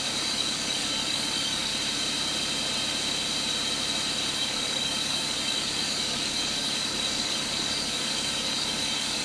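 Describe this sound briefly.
Cummins ISX15 inline-six diesel engine running steadily with no revving, a steady high-pitched whine over the engine noise.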